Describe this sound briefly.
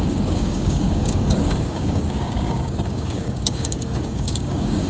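Car engine and road noise heard from inside the cabin while driving slowly, a steady low rumble.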